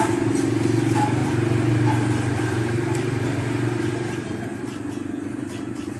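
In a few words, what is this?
vehicle engine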